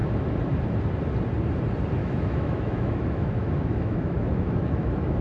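Ocean surf on a sandy beach: a steady, low rushing wash with no separate wave crashes standing out.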